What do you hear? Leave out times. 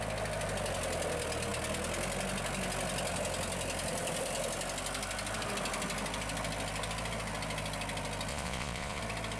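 Bobcat 863 skid steer loader's air-cooled Deutz four-cylinder diesel running steadily as the machine drives and manoeuvres.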